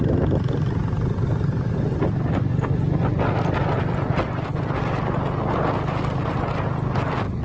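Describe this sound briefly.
Motorcycle running on the move, a steady low engine drone with road and wind noise.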